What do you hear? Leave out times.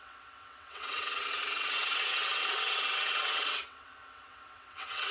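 A parting tool cutting into a spindle spinning on a wood lathe.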